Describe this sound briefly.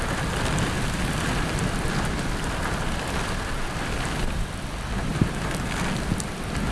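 Heavy thunderstorm rain pouring down and splashing on the ground and road, a dense steady hiss.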